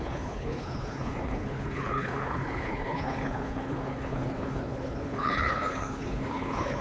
Rue Vaugelas, Aix-les-Bains, France - Tutti bruyant
La fin de la récréation à l'école du Centre, les cloches de Notre Dame sonnent avant celle de l'école, les martinets crient dans le ciel, voitures de passage, retour au calme.
Auvergne-Rhône-Alpes, France métropolitaine, France, 4 July